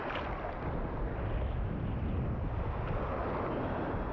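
Surf waves sloshing and washing around a wading angler, with wind buffeting the microphone: a loud, steady rush with a deep rumble underneath.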